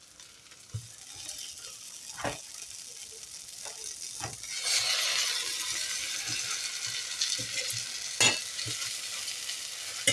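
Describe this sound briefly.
Garlic-buttered bread slices sizzling in a frying pan.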